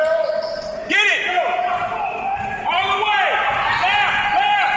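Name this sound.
sneaker squeak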